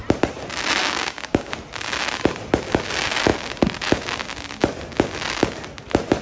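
Fireworks display: aerial shells bursting in an irregular string of sharp bangs, about two a second, with a rushing haze between them. The bangs thin out near the end.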